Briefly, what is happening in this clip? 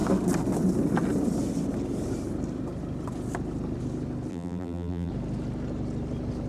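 Noise on board a motorboat.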